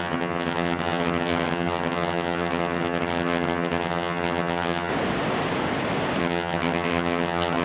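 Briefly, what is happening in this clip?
Steady, even rush of a mountain river's running water.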